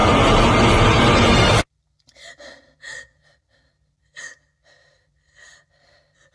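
Loud, dense horror-film score that cuts off abruptly about one and a half seconds in. After it, in the quiet, a frightened woman gives a string of short, faint gasping breaths.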